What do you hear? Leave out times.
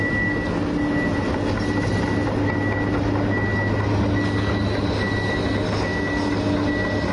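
Backhoe loader's diesel engine running steadily with a low hum.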